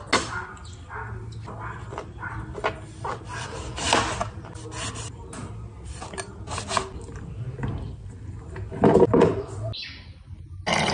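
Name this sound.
water dispenser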